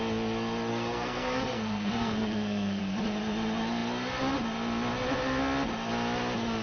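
Onboard sound of the Porsche 919 Hybrid Evo's 2.0-litre turbocharged V4 racing engine, heard from inside the car at speed. Its steady note climbs and then drops back several times as the car shifts between second and third gear.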